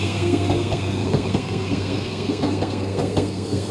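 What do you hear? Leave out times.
Tokyu 2020 series electric train pulling out of the station, its motors giving a rising whine as it picks up speed.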